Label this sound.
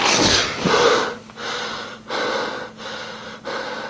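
blows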